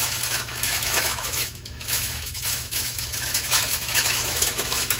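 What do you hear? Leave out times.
Paper wrapper of a sterile glove pack rustling and crinkling as it is unfolded and opened flat, in short, irregular rustles with a few sharper crackles.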